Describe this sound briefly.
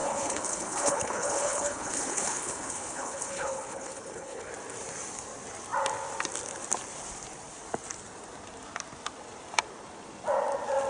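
Jämthund (Swedish elkhound) giving a quick string of barks at bay, the steady bark of a dog holding a moose.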